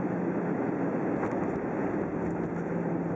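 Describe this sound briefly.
Steady engine and rolling noise heard inside the cabin of an Airbus A320 on its landing roll along the runway, with a low engine hum underneath throughout.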